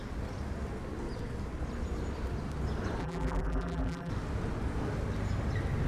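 Low, steady rumble of motor traffic, growing gradually louder.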